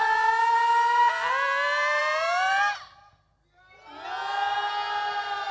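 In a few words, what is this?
voices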